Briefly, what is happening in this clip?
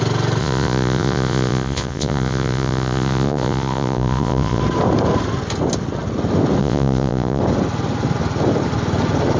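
After a brief hiss and a short break, a small motorbike engine runs steadily as it travels along.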